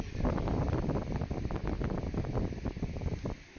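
Close handling noise from a comic book and its plastic courier mailer being gripped and shifted right at the microphone: a dense rustling with many small bumps and rubs, which stops abruptly at the end.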